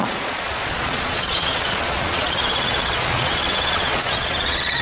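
Common kestrel calling: short, high, rapidly trilled calls repeated about once a second, over a steady outdoor hiss.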